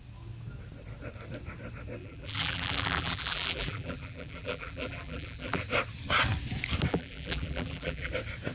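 Airedale Terrier bitch panting heavily in early labour: quick, airy breaths, loudest from about two to three and a half seconds in. A single sharp click comes about six and a half seconds in.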